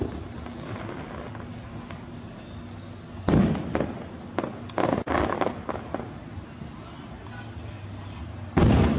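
Aerial fireworks shells bursting: a loud boom about three seconds in, a cluster of smaller sharp pops and crackles around four and a half seconds in, and another loud boom near the end, each boom trailing off over about a second.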